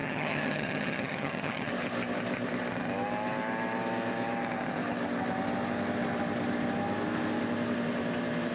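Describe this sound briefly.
Vintage snowmobile two-stroke engines idling and revving as sleds pull away. One steady engine note runs underneath, with several short revs that rise and fall.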